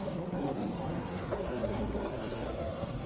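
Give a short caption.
Inside a moving Hamburg S-Bahn class 472/473 electric multiple unit: a steady rumble of wheels on rail.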